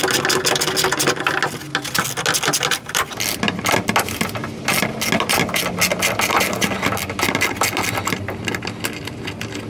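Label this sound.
plastic panel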